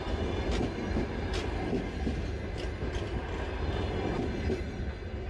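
DR1A diesel multiple unit rolling past at low speed as it pulls away, with a steady low rumble and irregular sharp wheel clacks over the rail joints.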